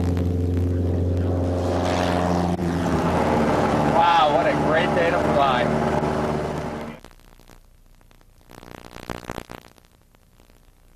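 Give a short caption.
A Cessna 172's piston engine droning steadily, heard inside the cockpit.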